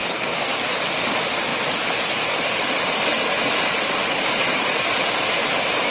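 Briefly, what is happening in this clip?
River rapids rushing over and around boulders: a steady, even rush of whitewater.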